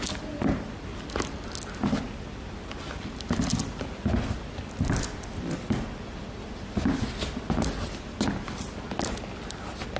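Footsteps of rubber-soled leather Tory Burch Minnie ballet flats on a hardwood floor: irregular soft thuds with sharper clicks, with a pause here and there between steps.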